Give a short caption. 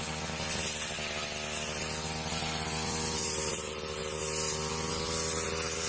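Backpack brush cutter engine running steadily while its cutting head works through dense weeds, the engine note drifting slightly up and down.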